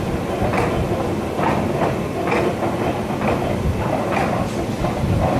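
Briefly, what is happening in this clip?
A train running along the track, its wheels clicking irregularly over rail joints and points above a steady rumble, heard from the driver's cab.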